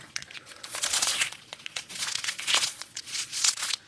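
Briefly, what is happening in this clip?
Clear plastic packets of diamond-painting resin drills crinkling as they are handled, in uneven bursts.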